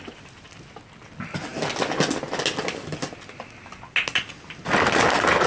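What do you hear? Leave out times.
Hollow plastic Easter eggs and candy being handled while the eggs are filled.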